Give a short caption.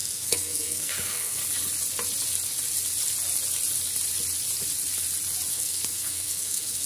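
Pieces of green tomato sizzling as they fry in hot oil in a wok.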